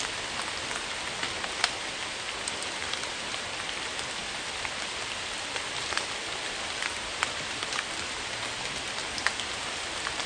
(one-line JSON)
{"title": "水上巷, 桃米里 Puli Township - raindrop", "date": "2016-03-24 09:47:00", "description": "In the woods, raindrop\nZoom H2n MS+XY", "latitude": "23.94", "longitude": "120.92", "altitude": "614", "timezone": "Asia/Taipei"}